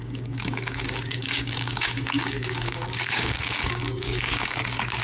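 Foil wrapper of a Panini Prizm trading-card pack crinkling as it is handled and torn open. The crackling starts about half a second in and is loudest around two seconds in.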